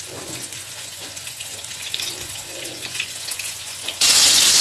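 Flour-coated fish fillets sizzling gently in a little oil in a nonstick frying pan over a low flame, a faint, even crackle that suddenly becomes much louder about four seconds in.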